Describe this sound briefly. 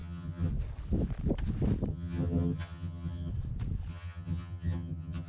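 A hiker's footsteps on dry grass and forest floor.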